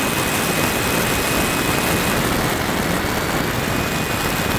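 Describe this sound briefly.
Electric ducted fan of a Freewing 80mm Avanti S jet, heard close up from the onboard camera behind the fan hatch, over rushing wind noise.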